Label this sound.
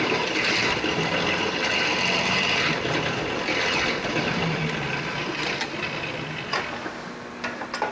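utility vehicle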